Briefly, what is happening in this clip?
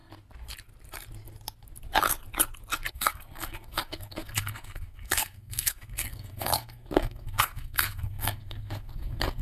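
Close-miked chewing and crunching as spicy beef balado with rice, petai stink beans and young jengkol are eaten by hand, with many wet mouth clicks throughout.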